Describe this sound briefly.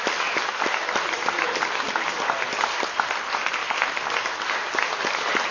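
Audience applause, many hands clapping steadily.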